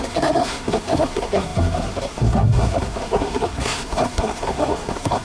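Pen writing on paper: a run of short, irregular scratching strokes as words are written out, with a couple of soft low thumps about one and a half to two and a half seconds in.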